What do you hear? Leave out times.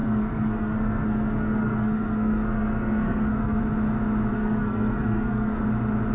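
JCB Fastrac 4220 tractor's diesel engine running steadily under load as it pushes a front snow plow through snow.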